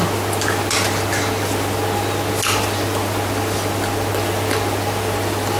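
Steady low hum with two sharp slaps of hands striking together during sign language, about a second and a half apart.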